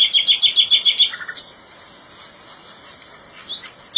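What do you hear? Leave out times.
Common nightingale singing.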